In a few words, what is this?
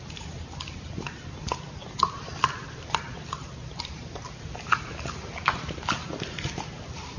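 dog chewing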